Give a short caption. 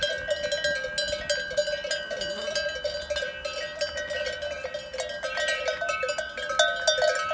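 Cowbells on the collars of walking cows, clanking and ringing without pause as the cows move.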